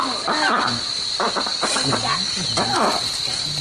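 Animals calling with short, repeated cries, busiest and loudest in the first second, over a steady high whine.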